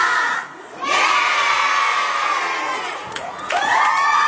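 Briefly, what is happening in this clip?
A cheerleading squad of young girls shouting in unison in short rhythmic bursts.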